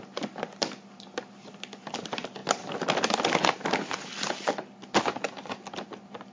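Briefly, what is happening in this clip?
Plastic snack bags crinkling and rustling in hands. It starts with a few scattered clicks.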